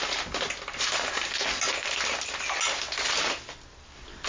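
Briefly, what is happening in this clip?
Packing material crinkling and rustling while a stack of ceramic plates is wrapped and set into a cardboard box, with a few sharp clinks of plate against plate.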